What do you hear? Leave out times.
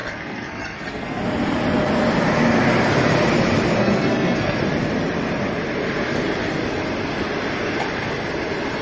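China Railway passenger train of green hard-seat coaches rolling past, a steady rumble of wheels with clickety-clack over the rail joints.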